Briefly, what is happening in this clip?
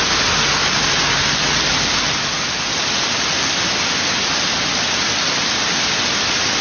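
Steady rain falling in a storm, a continuous hiss of rain on surfaces.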